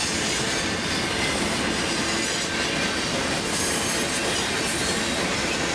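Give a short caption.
A freight train of tank cars and covered hoppers rolls past at close range, a steady rumble and clatter of steel wheels on rail. Thin, high wheel squeals come and go over it.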